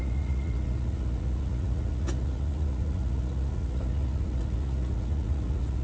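Steady low rumble of an idling diesel truck engine, heard from inside the truck, with one faint click a little over two seconds in.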